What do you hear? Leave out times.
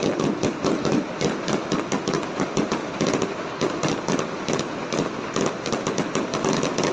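Aerial fireworks display: many shells bursting in a dense, rapid barrage of bangs that keeps going without a pause.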